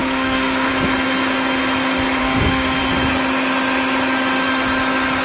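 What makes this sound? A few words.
vacuum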